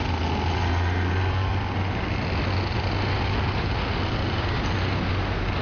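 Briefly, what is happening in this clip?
IAME KA100 kart's 100cc two-stroke engine running hard at racing speed, heard from the driver's seat. The engine note holds fairly steady for most of the time.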